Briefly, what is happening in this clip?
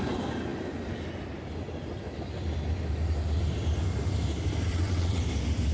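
Freight train of tank cars and open hopper cars rolling past close by: steel wheels clattering and rumbling on the rails in a steady rush.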